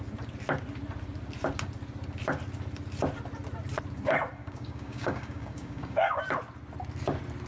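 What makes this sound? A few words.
knife chopping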